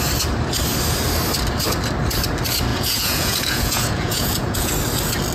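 Aerosol spray-paint can spraying a rear brake backing plate in a series of short hissing bursts.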